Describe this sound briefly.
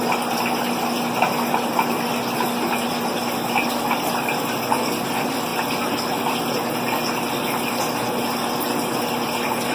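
Aquarium water circulation: water running and trickling steadily through the filtration and a hang-on breeder box, with a steady low hum underneath.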